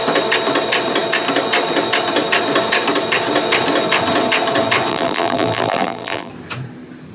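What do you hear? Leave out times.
Electric sewing machine running steadily, stitching a seam with a rapid, even ticking over a steady motor whine.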